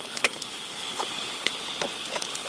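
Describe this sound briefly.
An expired hand-held orange smoke flare burning with a steady hiss.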